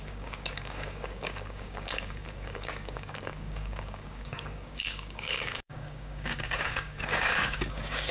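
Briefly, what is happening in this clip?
Close-up eating sounds.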